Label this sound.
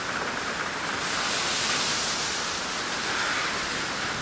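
wind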